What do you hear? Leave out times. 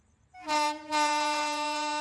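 Indian Railways locomotive's horn honking in a long series of blasts at one steady pitch.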